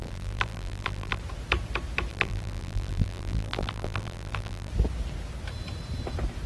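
Keystrokes on the Esprit 125C terminal's keyboard: a quick run of about eight key clicks, then a few scattered ones and a soft thump, with a faint short high beep near the end.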